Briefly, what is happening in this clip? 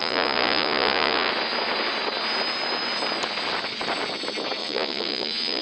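Quadcopter's four brushless motors and carbon propellers in flight, a steady rushing noise with fluttering wind buffeting, picked up by the onboard FPV camera's audio.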